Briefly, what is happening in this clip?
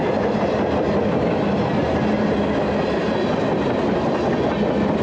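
Freight train cars rolling past close by at speed: steady, loud wheel-on-rail rumble with the clickety-clack of wheels over rail joints, unbroken as boxcars, container well cars and tank cars go by.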